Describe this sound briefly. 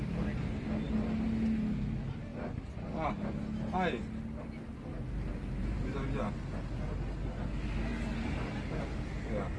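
Inside the cab of a moving intercity coach: the engine and road noise run steadily.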